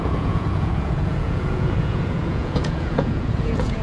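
Steady low rumble of road traffic, with two faint clicks near the end.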